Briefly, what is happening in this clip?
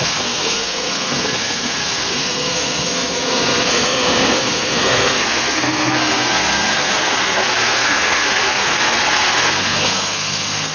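Steady hissing and running noise of an automatic motor oil bottle filling line, with compressed air from its pneumatic parts.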